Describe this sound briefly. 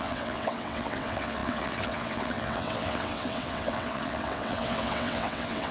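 Water swirling and draining down the open hole of a whirlpool vortex: a steady rush of water, with a faint steady hum underneath.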